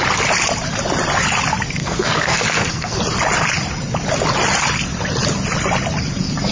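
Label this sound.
wading footsteps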